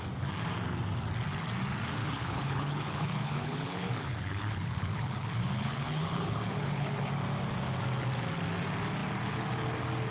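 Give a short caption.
Several demolition derby cars' engines revving up and down over one another as the cars shove and ram, with a few sharp crashes of car bodies colliding.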